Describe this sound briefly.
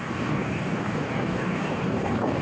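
Motorcycle engine running while riding, with road and wind noise.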